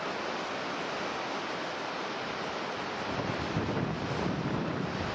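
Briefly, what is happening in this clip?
Rough storm surf breaking on a rocky shore, with strong wind buffeting the microphone.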